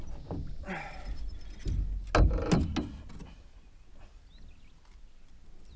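Handling a freshly landed fish and landing net in a small boat: a few sharp knocks and clatters, the loudest about two and a half seconds in and again near the end, with a short grunt-like vocal sound about a second in.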